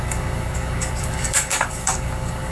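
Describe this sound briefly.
Brass letter stencil plates clicking and clinking as they are picked up and set down on a table.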